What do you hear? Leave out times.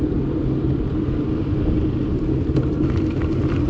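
Steady wind rumble and tyre-on-tarmac road noise from a camera mounted on a moving road bicycle, with motor traffic passing on the road alongside.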